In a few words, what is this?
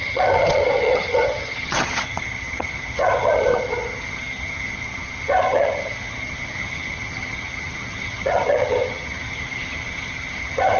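dog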